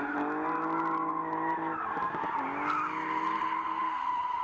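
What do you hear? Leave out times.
BMW E46 330i's M54B30 straight-six revving up and down as the car drifts, its rear tyres squealing without a break.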